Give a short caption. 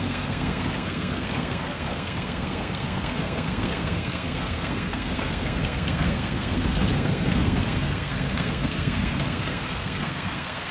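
Thunderstorm: steady rain with the tick of drops, and thunder.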